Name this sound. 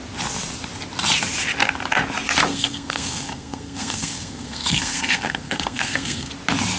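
book pages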